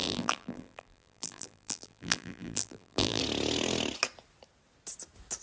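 A man beatboxing a beat with his mouth: two long buzzing, hissing bass sounds of about a second each, with short clicks and pops between them.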